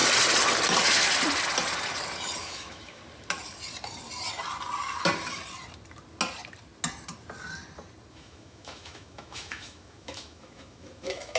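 Coconut cream poured into a hot pan of sautéed onion and garlic sizzles loudly, the sizzle fading away over about three seconds. A few sharp metal clinks of a spoon against the stainless steel pan follow as the cream is stirred.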